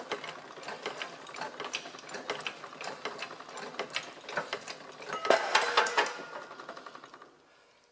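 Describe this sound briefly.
A 50-ton hydraulic press forcing a Ferguson TE20 rear axle shaft out of its bearing housing: dense, irregular clicking and creaking of metal under load.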